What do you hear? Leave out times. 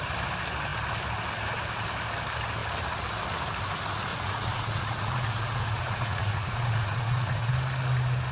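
Artificial garden waterfall: water pouring steadily over stone ledges and splashing into the pool below.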